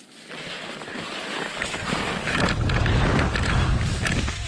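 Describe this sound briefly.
Skis sliding and scraping over snow, with wind buffeting the helmet camera's microphone.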